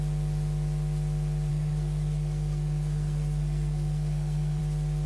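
Steady electrical mains hum on the broadcast sound feed: one strong low tone with a ladder of fainter higher overtones, unchanging throughout.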